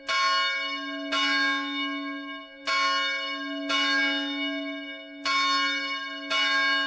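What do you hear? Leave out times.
A church bell tolling: a faint first stroke.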